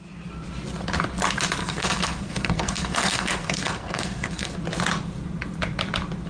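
Plastic bag of coconut flour crinkling and a plastic measuring spoon clicking and tapping as flour is scooped out and tipped into a mixing bowl, an irregular run of small clicks and crackles.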